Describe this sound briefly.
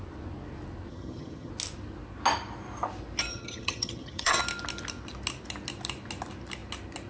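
A metal spoon clinking quickly against a ceramic bowl as raw eggs are beaten. After a break, a cleaver knocks several times on a cutting board while chopping garlic cloves, each stroke a sharp knock with a low thud.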